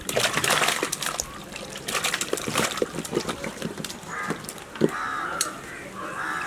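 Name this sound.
water splash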